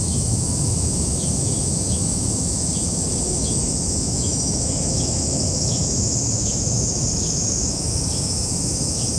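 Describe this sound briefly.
Steady, high-pitched chorus of insects in the trees and grass, with faint, regular ticking under it for a stretch.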